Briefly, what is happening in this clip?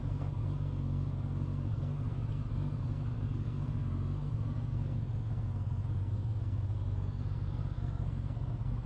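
Suzuki GSX-S1000's inline-four engine idling steadily while the motorcycle stands still.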